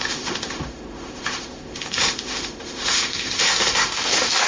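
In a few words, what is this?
card pack wrapper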